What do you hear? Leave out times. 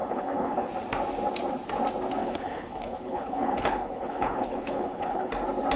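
Willow rods creaking and clicking as a rod is woven over and under the ribs and around the frame of a wicker basket, in scattered sharp little clicks. A steady hum runs underneath throughout.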